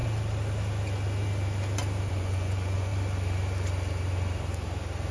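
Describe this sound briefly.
A heavy farm-machine engine running steadily.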